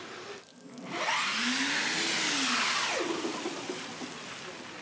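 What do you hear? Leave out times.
NIO Gen2 Formula E car's electric powertrain whining through several pull-aways and passes, the pitch rising as it accelerates and bending down as it goes by, over the hiss of tyres on wet asphalt.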